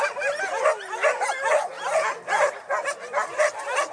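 A crowd of dogs barking, yipping and whining all at once, many voices overlapping without a break, with one longer sliding whine about a second in.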